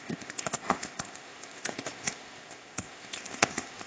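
Typing on a computer keyboard: quick runs of key clicks, with a short pause a little past halfway.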